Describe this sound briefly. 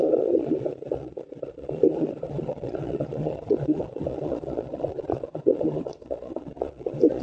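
Handheld fetal Doppler's speaker hissing and crackling over a steady low hum as its probe is held on a pregnant German Shepherd's belly, searching for the puppies' heartbeats.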